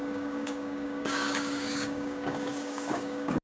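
Electric welder tacking a small steel tab inside a car door: a steady hum from the welder with clicks and two stretches of crackling arc noise, sputtering because of a bad ground. It cuts off abruptly near the end.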